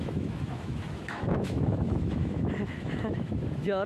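Storm wind buffeting the phone's microphone: a heavy, steady rushing noise, strongest in the low range.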